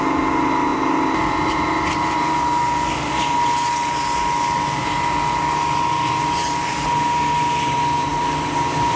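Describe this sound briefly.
Industrial long-belt sander running with a steady hum and whine while its 60-grit belt sands a wooden board.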